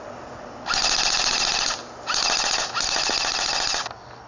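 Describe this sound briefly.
Echo 1 MP5J airsoft electric gun firing strings of full auto at about 800 rounds a minute.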